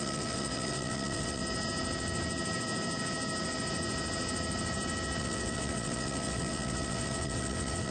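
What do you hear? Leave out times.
Helicopter in steady cruising flight, heard from inside the cabin: a loud, unbroken mix of engine and rotor noise, with several steady high whining tones on top.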